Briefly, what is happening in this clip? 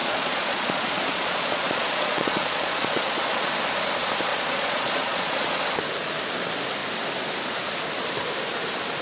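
Waterfall swollen by heavy rain: a steady, full rush of falling water.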